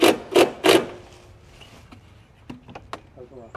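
A person laughing in breathy bursts, about three a second, dying away after a second and a half, followed by a few light clicks.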